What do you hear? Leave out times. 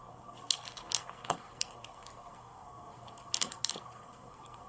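A Siamese kitten eating dry kibble.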